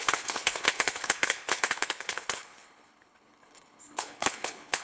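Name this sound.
paintball marker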